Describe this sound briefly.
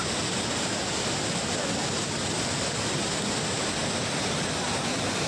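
Water rushing steadily over a concrete weir and down its spillway channel, a constant, even rush with no breaks.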